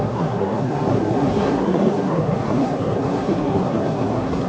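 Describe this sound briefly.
Ride on a water bus.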